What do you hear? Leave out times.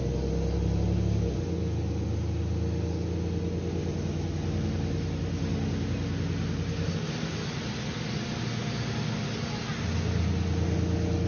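A loud Cummins diesel engine of a VMZ-4252 city bus, heard from inside the bus, pulling under load.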